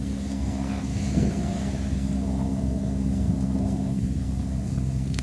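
Steady low hum of an engine running at constant speed, with a couple of sharp clicks near the end.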